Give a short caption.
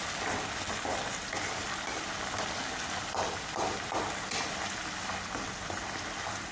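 Onion and green chilli paste sizzling in oil in a metal kadai, with a metal spatula clicking and scraping against the pan now and then as it is stirred.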